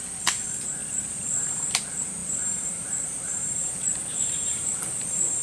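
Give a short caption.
Insects trilling steadily at a high pitch.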